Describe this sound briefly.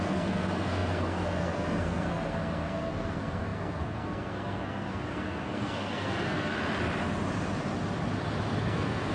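Airbus A320 jet engines at takeoff thrust: a steady, loud roar as the airliner rolls down the runway and climbs out.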